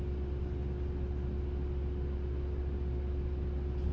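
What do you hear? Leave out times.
Onboard running sound of a Tokyo Monorail 10000 series (IGBT-VVVF) car: a steady low rumble with a constant hum.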